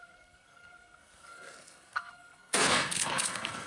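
Two loud 20-gauge shotgun blasts about a second and a half apart, each a sharp crack followed by a long echoing tail.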